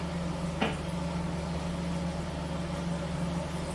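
The car ferry's MWM diesel engine droning steadily, heard inside the wheelhouse, with a single sharp click just under a second in.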